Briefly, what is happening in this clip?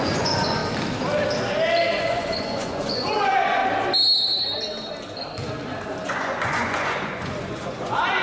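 Basketball game sounds echoing in a sports hall: the ball bouncing and sneakers squeaking on the court, with players' and spectators' voices calling out throughout.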